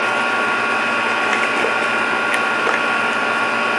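Cardboard box flaps being handled and pulled open by hand: a few faint separate clicks and scrapes of the card over a steady background hiss carrying a few faint steady tones.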